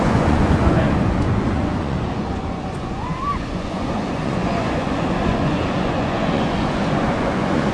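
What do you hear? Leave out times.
Surf breaking on the shore in a rough shore break, with wind buffeting the microphone.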